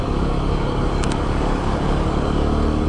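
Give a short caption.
TVS Apache RTR 200 4V's single-cylinder engine running at road speed under a steady rush of wind and road noise.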